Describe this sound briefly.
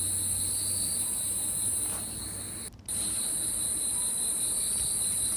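Crickets chirping continuously.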